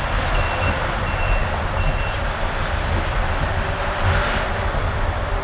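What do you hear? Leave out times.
A Honda CR-V 1.5 driving, with steady road and engine rumble.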